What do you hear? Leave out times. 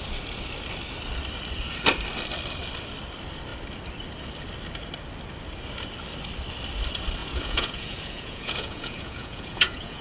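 Brushed electric motor and gear drive of an Arrma Senton 4x4 RC short course truck on a 2S LiPo, whining as it repeatedly speeds up and slows down, with a few sharp clicks.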